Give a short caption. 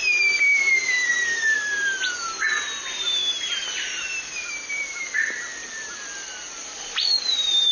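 Curassow calling.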